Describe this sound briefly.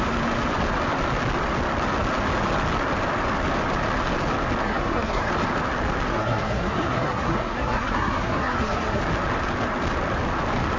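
Car driving at road speed, heard through an outside-mounted camera: a steady rush of wind on the microphone and tyre noise, with the engine faint underneath.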